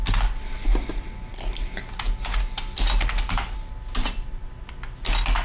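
Typing on a computer keyboard: short, irregular runs of keystrokes with brief pauses between them.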